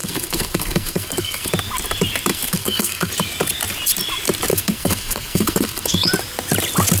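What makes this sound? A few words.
quail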